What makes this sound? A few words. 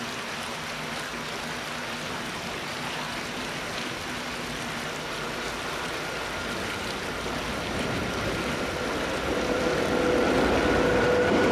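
freight train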